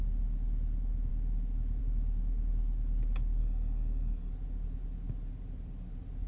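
2016 Camaro SS's 6.2-litre LT1 V8 idling through its NPP dual-mode exhaust, heard from inside the cabin. A little past halfway the deep exhaust rumble drops noticeably in level as the car changes into snow-and-ice mode and the exhaust flaps close.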